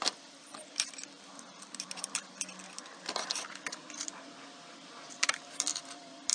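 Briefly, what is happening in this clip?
Small screws, a screwdriver and 3D-printed plastic parts handled on a workbench.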